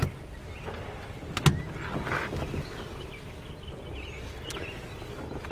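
Seat belt being buckled: rustling webbing and a sharp latching click as the latch plate snaps into the buckle, about one and a half seconds in, with a few lighter clicks around it.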